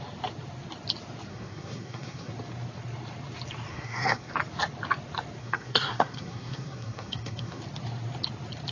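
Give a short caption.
Close-up chewing of a soft financier cake.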